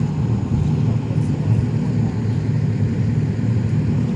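Diesel engine of a parked fire engine idling with a steady low rumble.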